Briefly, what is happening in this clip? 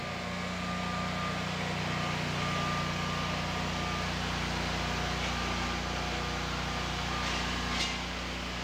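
Electric walk-behind concrete floor grinder running steadily with its dust-extractor vacuum, grinding an old paint-chip epoxy coating off a concrete garage floor: a constant mechanical drone with a low hum and a thin whine.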